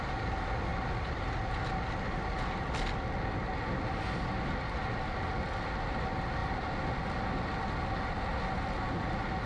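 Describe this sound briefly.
Wind rushing over the camera's microphone while riding a bicycle, with a steady whine underneath.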